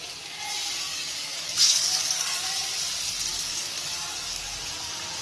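Pakoras deep-frying in hot oil in a wok: a steady sizzle that gets louder and brighter about one and a half seconds in, as more battered pieces go into the oil.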